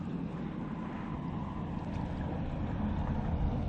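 A truck's engine and tyres rumbling as it crosses the highway bridge ahead: a low, steady rumble with a hum running through it, growing gradually louder.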